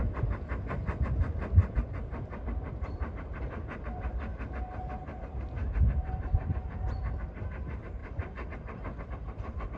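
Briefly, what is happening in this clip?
Isle of Man Railway Beyer Peacock 2-4-0T steam locomotive pulling away with its train of carriages. Its rhythmic clatter fades steadily as the train draws off into the distance.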